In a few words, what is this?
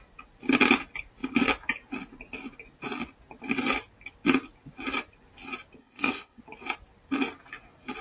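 chewing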